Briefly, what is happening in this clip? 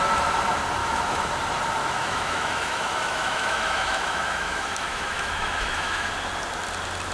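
NJ Transit Hudson-Bergen Light Rail car pulling away. The whine of its electric traction drive rises slowly in pitch as it gathers speed, over wheel and rail noise, and the whole sound fades steadily as the car recedes.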